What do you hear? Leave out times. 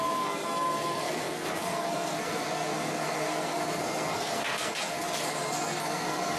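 Volvo high-reach demolition excavator working: a steady drone of its diesel engine and hydraulics, with frequent sharp knocks and clanks from the demolition work.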